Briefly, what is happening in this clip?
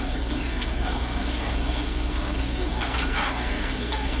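Sliced onions sizzling as they are dropped into hot oil in a skillet.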